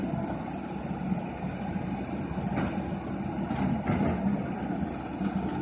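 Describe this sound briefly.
Diesel engine of a crawler rotary piling rig running steadily under load while it drills a pile bore.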